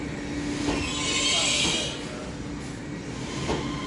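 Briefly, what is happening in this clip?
A TRA EMU3000 electric multiple unit pulling out of the station, heard from the platform: a steady electric whine from its traction equipment over the running noise of the cars passing.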